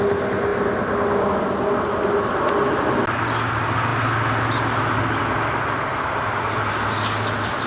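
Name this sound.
machinery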